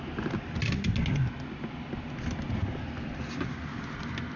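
Plastic dashboard trim clicking and knocking as a bezel is handled and pressed into place: a quick burst of sharp clicks about half a second in, then scattered lighter clicks.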